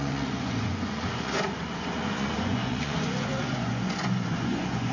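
Nissan Patrol 4x4 engine running at low revs as it pulls through deep water, its note dropping about a second in and climbing again about three seconds in as the throttle changes.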